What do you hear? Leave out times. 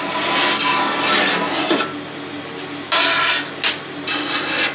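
Kitchen knife cutting soft renneted cheese curd into cubes in a stainless steel pan, its blade scraping along the steel in a series of strokes with short pauses between them.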